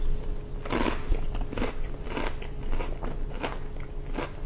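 Close-up crunching of a corn tortilla chip loaded with ceviche being chewed, about two to three crisp crunches a second.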